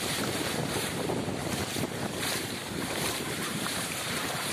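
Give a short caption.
Wind buffeting the microphone over the steady wash of sea surf, with bare feet splashing through shallow water at a walking pace.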